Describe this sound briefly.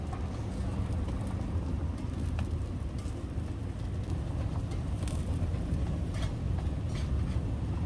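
Ramly burger patties sizzling on a street-stall griddle.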